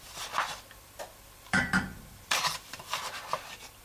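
A wooden spoon scooping flour out of a paper flour bag and tipping it into a steel pot, giving a handful of short scrapes, taps and paper rustles.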